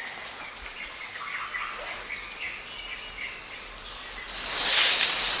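Insects chirring steadily at a high pitch, with a few faint chirps scattered through. A brief rush of noise swells and fades about five seconds in.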